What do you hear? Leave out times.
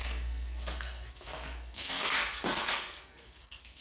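Footsteps crunching and scraping over debris and grit on a bare floor, in irregular steps.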